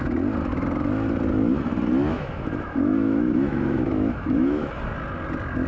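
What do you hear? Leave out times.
Enduro dirt bike engine revving up and down again and again as the rider works the throttle over a rocky climb, with the bike clattering and knocking over the rough ground.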